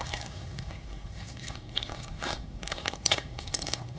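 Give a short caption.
Hands squeezing and kneading clear slime full of foam beads and water beads: a sticky crackling and popping.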